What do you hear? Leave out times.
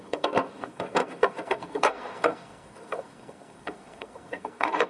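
Diagonal cutters snipping plastic out of a truck's front bumper grille.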